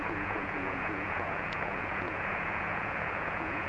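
Steady hiss on an aircraft radio/intercom audio feed, with a low hum under it and a faint, unreadable voice coming through at times.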